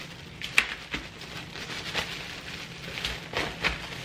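Reynolds plastic oven bag crinkling and rustling in irregular crackles as it is gathered up and twisted shut.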